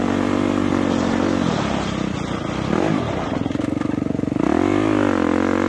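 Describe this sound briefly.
Dirt bike engine ridden hard off-road.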